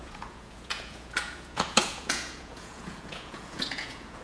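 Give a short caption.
A plastic water bottle being handled: a scatter of sharp clicks and knocks as its screw-on lid is twisted and the bottle is moved.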